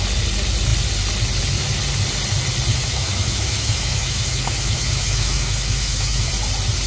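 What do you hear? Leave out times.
Slices of steak sizzling on hot iron serving plates.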